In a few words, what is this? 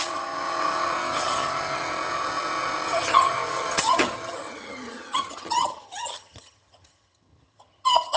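garbage disposal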